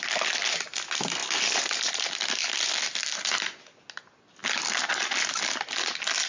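Foil blind-box bag crinkling as it is handled and the ornament is pulled out of it, stopping for about a second in the middle before crinkling again.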